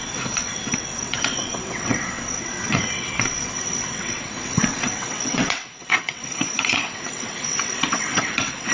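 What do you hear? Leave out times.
Multi-tool can opener levering and cutting its way around the rim of a metal can lid.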